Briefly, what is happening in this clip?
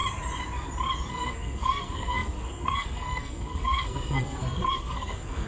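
Forest insects: a steady high-pitched insect drone.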